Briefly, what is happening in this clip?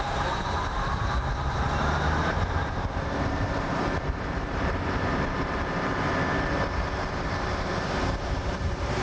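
DE II diesel multiple unit running at low speed, its engine and running gear rumbling steadily.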